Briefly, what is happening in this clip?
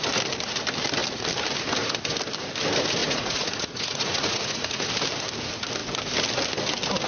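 Wind-driven heavy thunderstorm rain from a downburst pelting a car's roof and windows, heard from inside the car: a loud, dense patter with many sharp ticks of individual strikes.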